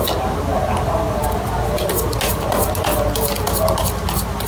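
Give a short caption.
Tarot cards being handled by hand and laid on a table: scattered sharp clicks and taps of the cards.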